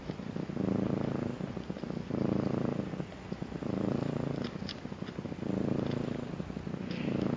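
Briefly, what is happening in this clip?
A mother cat purring softly and steadily with her newborn kittens at her belly.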